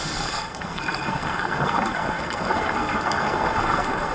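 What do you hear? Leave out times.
Underwater sound of a scuba dive heard through a camera housing: a steady bubbling, crackling hiss with scattered clicks.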